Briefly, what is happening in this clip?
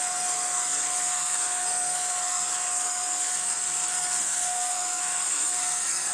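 Asian Paints TruCare handheld electric paint sprayer running continuously while spraying distemper: a steady motor whine over an airy hiss.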